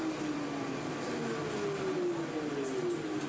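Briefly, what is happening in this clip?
Siemens VAL 208 driverless metro train heard from inside the car.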